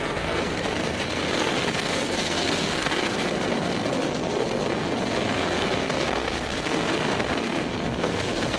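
Steady rush of wind over a skydiving camera's microphone during the exit from the jump plane and freefall.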